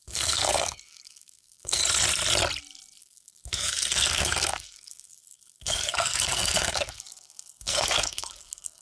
Sound effects > Objects / House appliances
Water Pour In Metal Bowl
Water pouring from a plastic watering can into a metal bowl. Recorded with Rode NTG5.
bowl, liquid, pour, pouring, water